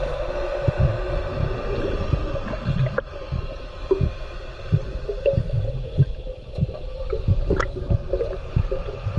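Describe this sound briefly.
Underwater water noise picked up by a camera below the surface as a swimmer works plastic rings into a silty pond bottom: muffled gurgling and sloshing with many irregular low thumps and knocks over a steady low hum.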